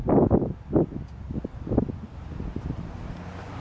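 Wind buffeting the camera microphone outdoors, with a few gusts in the first two seconds over a low steady rumble.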